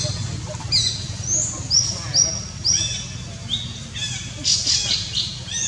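Birds chirping: a run of short, high chirps about two a second, crowding together near the end.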